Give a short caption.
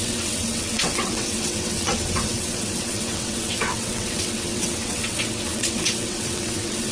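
Garlic chive stems and garlic sizzling in oil in a hot nonstick wok on a gas burner while a spatula stirs them, scraping the pan and clicking against it a dozen or so times. A steady hum runs underneath.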